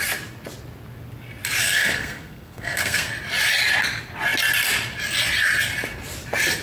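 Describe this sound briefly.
Fencing blades scraping and clashing against each other in a series of short rasps.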